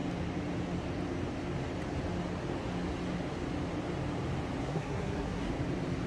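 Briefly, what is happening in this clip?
Inside a moving Mecca Metro train carriage: a steady rumble of the train running on its elevated track, with an even low hum under it.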